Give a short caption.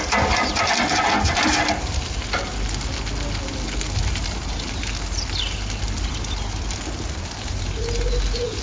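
Sausages and burgers sizzling on a gas barbecue grill.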